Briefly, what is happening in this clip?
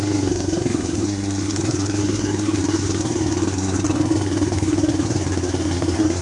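ATV engine running at low road speed, heard close from the rider's seat, steady with the pitch dipping and picking up again now and then as the throttle eases and opens.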